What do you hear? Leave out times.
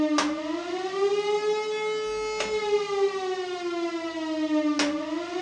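Siemens-Schuckert E57 electric motor siren sounding an undulating warning wail: the pitch climbs, holds briefly at the top.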